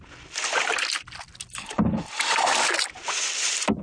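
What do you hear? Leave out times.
Kayak paddle strokes in calm water.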